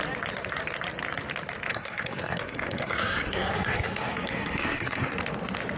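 Children's high voices shouting over many sharp hand claps, as a young football team celebrates.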